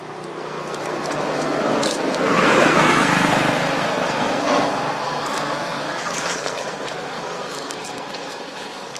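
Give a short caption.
Motor vehicles driving past on a road one after another.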